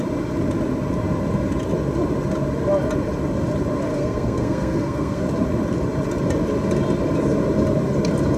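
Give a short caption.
Steady, muffled low rumble of courtside background noise with indistinct voices.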